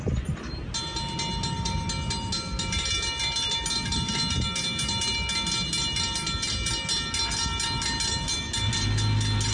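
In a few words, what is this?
crossing bell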